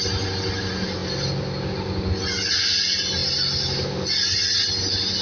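Oxy-fuel cutting torch cutting steel, its jet hissing loudly in three bursts with short gaps between. A steady low engine hum runs underneath.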